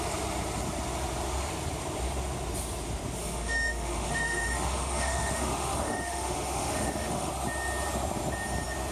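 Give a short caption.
Heavy diesel truck engine running close by.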